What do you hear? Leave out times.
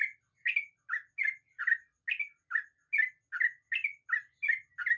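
Yellow-vented bulbul (trucukan) singing in a rapid 'ropel' chatter.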